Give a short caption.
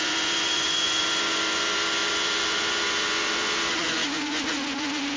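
Radical SR3 race car's motorcycle-derived four-cylinder engine heard onboard under full throttle.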